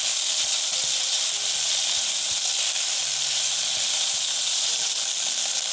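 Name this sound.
frying food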